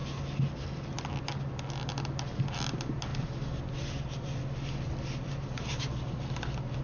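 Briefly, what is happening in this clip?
Handling noise from a phone in a rubberized snap-on case: fingers rubbing and scraping on the case.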